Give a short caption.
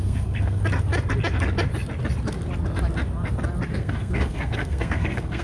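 Mallard ducks quacking now and then over a steady low rumble, with people's voices in the background.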